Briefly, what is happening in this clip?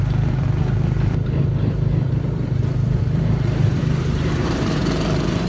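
Small gasoline engine of a go-kart-style ride car running steadily under way, a constant low drone.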